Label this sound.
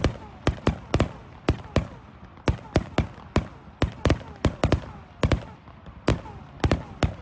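fireworks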